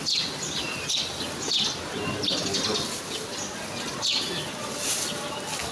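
A bird chirping: short, high, downward chirps repeated irregularly, about one a second.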